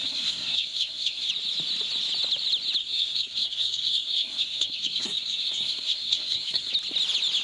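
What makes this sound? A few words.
ducklings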